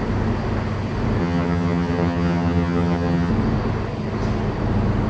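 Class 642 diesel railcar idling at the platform: a steady low engine hum with a constant drone.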